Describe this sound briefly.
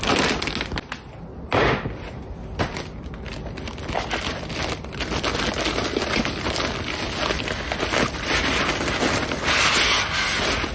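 Groceries being handled and put away.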